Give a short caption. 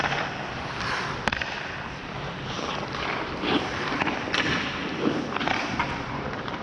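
Hockey skate blades scraping and carving on the ice in repeated short swishes.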